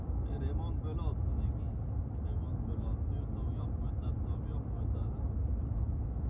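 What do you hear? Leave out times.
Steady low road and engine rumble heard inside a Toyota SUV's cabin while cruising on a highway.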